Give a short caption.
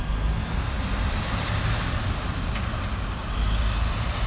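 Road vehicles, a tractor-trailer among them, driving across a railroad grade crossing over a steady low rumble.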